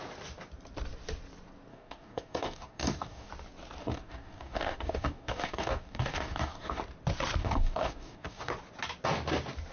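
Plastic shrink wrap crinkling and tearing as a sealed trading-card box is unwrapped, then cardboard mini-boxes being pulled out of it and set down on the table with light knocks in the second half.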